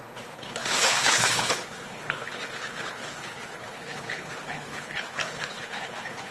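Plastic trays of thick soap batter being handled: a brief scraping rustle about half a second in, then faint scattered clicks and taps.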